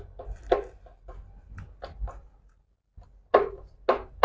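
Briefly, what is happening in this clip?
Screwdriver tightening a terminal screw on a residual-current circuit breaker (RCCB): a string of irregular sharp clicks and ticks as the tip works the screw and knocks the plastic housing, with some dull handling rumble between them.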